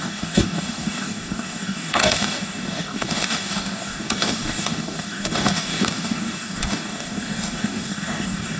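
Scattered sharp knocks and clicks, the loudest a quick cluster of them about two seconds in, over a steady high whine and a low hum.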